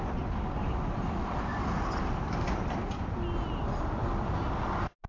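Wind buffeting and road noise on a motorcycle-mounted microphone while riding in slow traffic among trucks. The sound drops out completely for a moment near the end.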